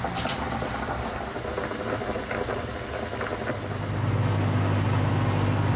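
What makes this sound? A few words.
hum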